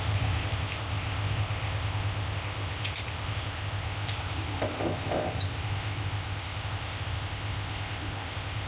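Steady low hum of a running fan motor, even throughout, with a faint light click about three seconds in.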